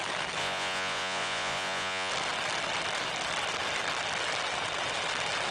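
An Airbus A320's jet engines at taxi idle, a steady, even rushing noise with no change in pitch, mixed with heavy rain.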